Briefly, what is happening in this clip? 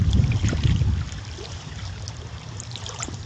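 Wind buffeting the microphone beside open river water.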